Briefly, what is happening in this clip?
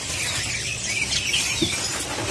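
Many small caged songbirds chirping and twittering together, with short, high calls overlapping continuously.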